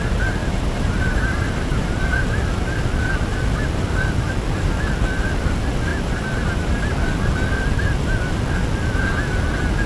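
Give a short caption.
Flock of Canada geese honking, a faint steady chorus of many overlapping calls.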